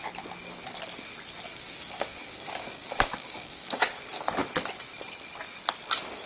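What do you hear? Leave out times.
Irregular crinkling and crackling of a foil potato-chip bag being rummaged, mixed with the crunch of potato chips being chewed by a small child.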